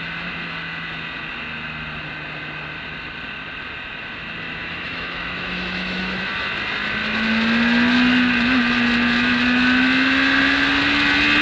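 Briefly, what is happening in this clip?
BMW K1200S inline-four engine at track pace, heard from the bike itself: the note holds fairly steady, dipping slightly through a long corner.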